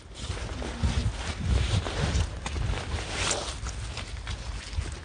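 Horses' hooves on a soft, muddy sand track: faint, dull, irregular thuds as the horses move off.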